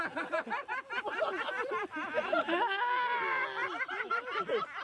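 Several people laughing and chattering over one another. One voice holds a long, high, drawn-out sound for about a second, a little past the middle.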